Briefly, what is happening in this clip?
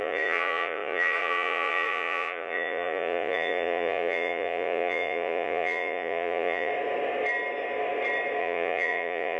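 Sound system of an Atlas O F7 model diesel: the prime-mover sound runs steadily throughout.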